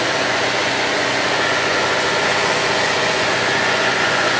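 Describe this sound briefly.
Peterbilt semi truck's diesel engine running at a steady pitch while driving, heard inside the cab.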